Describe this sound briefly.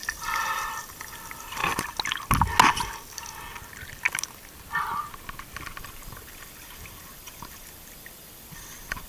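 Muffled underwater bubbling and gurgling heard from below the surface.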